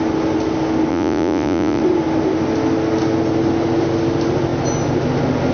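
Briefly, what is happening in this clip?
Volvo Super Olympian (B10TL) double-decker bus under way, heard from the upper deck: diesel engine and ZF automatic gearbox running with a rumble and a whine.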